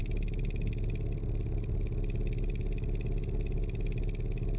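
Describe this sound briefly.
Fishing boat's inboard engine running steadily at low speed, a loud, even throb.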